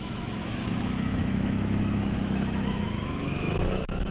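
Off-road vehicle engine running at low speed as it rolls along, growing louder from about half a second in, with a short rise in pitch near the end. A sharp knock comes near the end.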